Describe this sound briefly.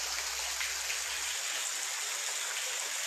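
Heavy monsoon rain falling steadily on a yard, a dense even hiss of drops on wet ground and puddles, with runoff from the roofs splashing down.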